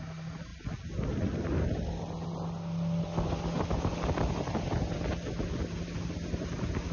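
Outboard motor running steadily at speed as a small boat planes across the water, with wind buffeting the microphone and water rushing along the hull. The wind and water noise swells sharply about a second in.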